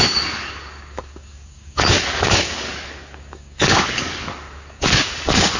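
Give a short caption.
About fifteen shots from a short-barrelled AR-15 carbine with an 11.5-inch BCM upper, fired singly and in quick pairs as the shooter moves between targets.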